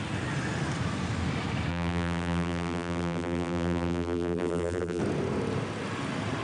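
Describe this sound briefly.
A procession of motorcycles and quad bikes riding slowly past, their engines running steadily at low speed.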